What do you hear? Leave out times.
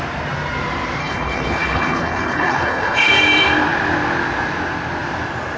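Steady background road-traffic noise.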